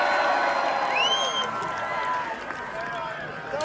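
Large outdoor concert crowd cheering and shouting between songs. It is loudest at the start and slowly dies down, with a high rising whistle from the crowd about a second in.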